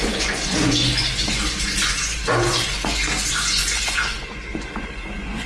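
A wooden spoon stirring thick, hot ogi (maize pap) in an aluminium pot, a wet sloshing noise with a few stronger strokes. It grows quieter about four seconds in.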